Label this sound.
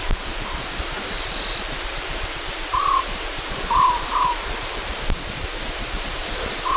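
animal calls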